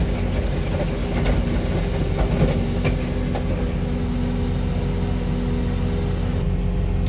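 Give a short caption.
Diesel engine of a heavy hydraulic machine running, its speed stepping up and down several times as the hydraulics are worked.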